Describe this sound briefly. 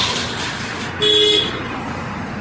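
Road traffic running past.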